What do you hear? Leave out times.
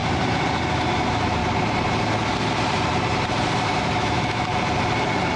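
Fishing boat's engine running steadily.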